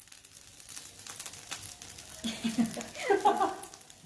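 Fried rice sizzling and crackling in a frying pan, with small scrapes and clicks, fading in at the start. A person's voice sounds briefly about two and a half seconds in and is the loudest part.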